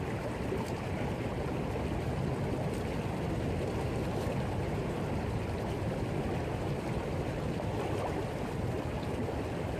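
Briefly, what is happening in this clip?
Shallow creek water rushing and babbling steadily over stones close by.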